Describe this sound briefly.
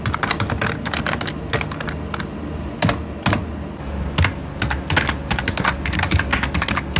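Fast typing on a pink steampunk-style membrane keyboard with round typewriter-style keycaps: a dense run of key clicks over rubber domes, a little squeaky.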